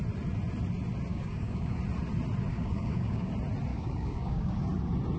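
Steady low road and wind noise inside a car cabin travelling at about 160 km/h.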